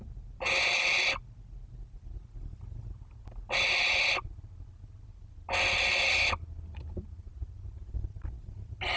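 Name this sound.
barn owl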